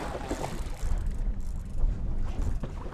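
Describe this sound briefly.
Wind buffeting the microphone aboard a boat at sea, a loud, unsteady low rumble.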